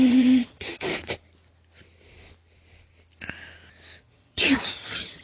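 A person's voice making breathy, hissing mouth noises: a loud hiss over a held hum for about a second at the start, two short puffs, then a louder breathy burst that falls in pitch near the end.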